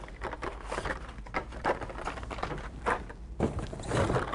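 Hot Wheels blister cards being handled and pulled from a cardboard case: scattered light clicks and rustles of plastic and card.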